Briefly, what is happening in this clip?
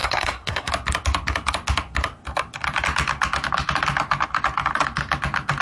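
Typing on an Akko 3098B mechanical keyboard with ASA-profile keycaps.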